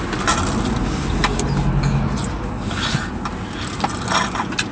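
Steady low hum of a car heard from inside the cabin, with scattered small clicks and taps and one sharper click shortly before the end.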